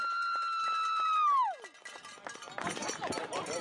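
A spectator's long, high-pitched cheering scream, held on one note and then sliding down in pitch and stopping about two seconds in. Then a mix of several sideline voices shouting and cheering.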